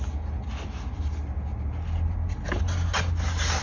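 Paper-bag and cardstock scrapbook pages rustling and rubbing as they are handled and turned by hand. The rustling is faint at first and louder from about three seconds in, with one sharp papery snap, over a steady low hum.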